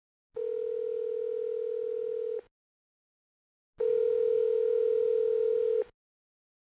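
Telephone ringback tone, the ringing a caller hears: two long beeps of one steady mid-pitched tone, about two seconds each, the second louder. A short click near the end, as the call is answered.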